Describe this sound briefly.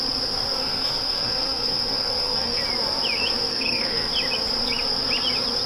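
Honeybees buzzing around an open hive, a steady low hum, under a continuous high-pitched insect drone.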